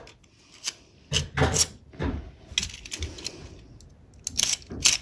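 Scattered soft plastic clicks and rubbing as a Beyblade launcher is handled and picked up, with a small cluster of clicks near the end.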